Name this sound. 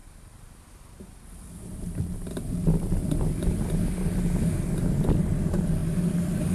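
wind noise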